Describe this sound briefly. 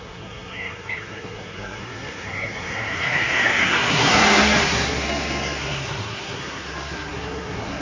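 Steady car road and engine noise, with two vehicles passing by.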